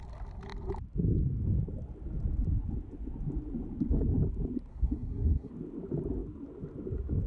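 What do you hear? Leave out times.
Muffled underwater rumble and sloshing of water heard through a camera's waterproof housing while snorkelling near the surface. The noise is deep, and changes abruptly several times.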